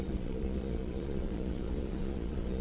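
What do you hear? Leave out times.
Cabin noise of a 2022 Eldorado National Axess transit bus under way.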